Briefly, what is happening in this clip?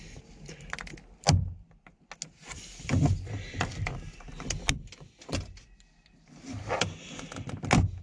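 Plastic door trim and mirror-switch panel of a VW T4 van being pried and handled while a mirror's plug connectors are worked loose: irregular clicks, knocks and rustling.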